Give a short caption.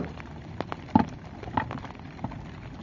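Water gurgling and splashing from plastic jugs as they are emptied and handled, with scattered knocks and bumps of the plastic containers.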